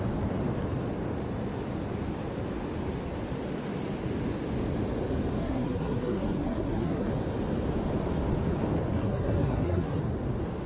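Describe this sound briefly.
Ocean surf washing and breaking over a lava-rock shoreline, a steady rush that swells louder now and then as waves break, with wind buffeting the microphone.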